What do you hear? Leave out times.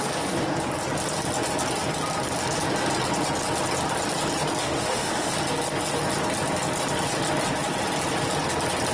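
Drag car engine idling steadily and loudly at the starting line, with no revving.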